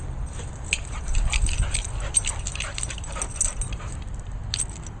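Boxer dog moving about on grass close to the microphone, with light, irregular metallic jingling and a low rumble of wind or handling on the microphone.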